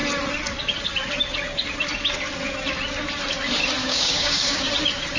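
A steady buzzing hum of an insect, with many short, high chirps scattered over it.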